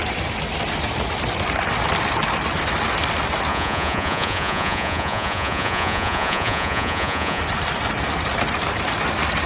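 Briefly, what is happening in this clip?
Steady rush of water alongside a pole-and-line fishing boat, over a low steady engine hum.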